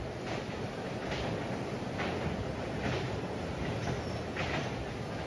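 Electric bumper cars running around a rink: a steady rolling rumble, with short, sharp rasps recurring roughly once a second.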